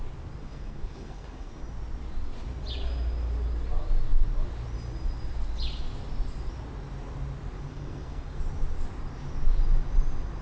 Mannheim, Deutschland - Schwalben Srasse Müllabfuhr Fahrrad
morning street sounds neckarstadt west july
Mannheim, Germany, 22 July 2016